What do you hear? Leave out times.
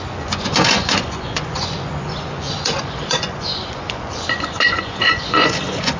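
Birds chirping in the background.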